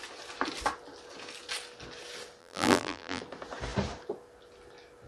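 Hands rummaging through a plastic bag and cardboard box: scattered short rustles and scrapes, with a soft knock about four seconds in.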